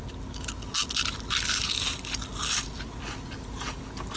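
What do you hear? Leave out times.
Biting into and chewing a crunchy battered onion ring close to the microphone.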